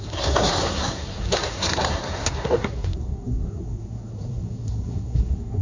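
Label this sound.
water splashing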